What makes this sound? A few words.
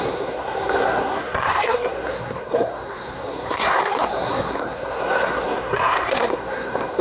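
skateboard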